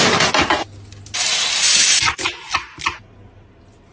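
Kitchen food-preparation sounds: two short bursts of rustling, hissing noise that start and stop abruptly, then a few sharp clicks and knocks, dying away to a faint hum for the last second.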